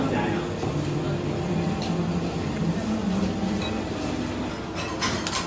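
Voices talking in the background, with a brief pour of water from a small metal kettle onto a dish at the very start, and a few sharp clicks about five seconds in.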